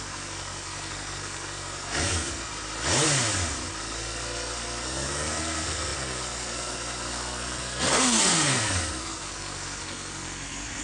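Suzuki GSX-R 1000's inline-four engine idling and being revved in place: a short blip about two seconds in, a sharper one a second later, a slow gentle rise in the middle, and a big rev near the end, the loudest, whose pitch falls back to idle.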